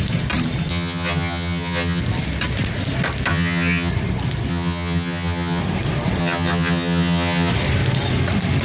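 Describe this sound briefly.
Corn kernels sizzling as they are stir-fried in a shallow metal pan. A metal ladle and spatula scrape and clink against the pan.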